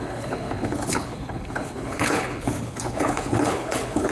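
Light clicks and clatter of a TV circuit board and its plug-in cables being handled and seated against the set's metal back panel, with a few sharper knocks spread through.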